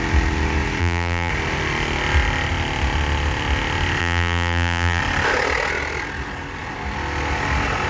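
Cordless reciprocating saw running and cutting, a steady buzzing motor with a fast chattering stroke that eases off briefly around two-thirds of the way through.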